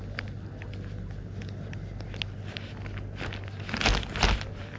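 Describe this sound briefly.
Wind gusting on the microphone over a steady low hum, with scattered clicks and knocks from handling a baitcasting rod and reel.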